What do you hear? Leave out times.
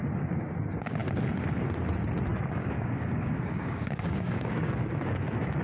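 Fireworks going off as a continuous rumble of bangs.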